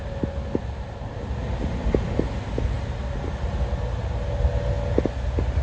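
Road noise heard inside a moving car's cabin: a steady low rumble from the tyres and engine, with a faint steady hum and scattered light taps.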